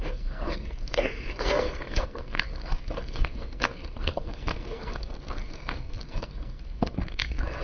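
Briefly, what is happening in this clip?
Close-miked eating of a chili-coated whole chicken: wet chewing and biting with mouth clicks, coming in short louder bursts several times, along with the soft sound of gloved hands pulling the meat apart.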